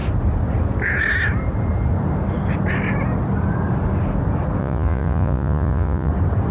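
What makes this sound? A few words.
animal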